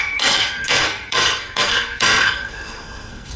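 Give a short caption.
Hammer blows on a 5/16-inch rod clamped in a bench vise, bending it over into a belt stay.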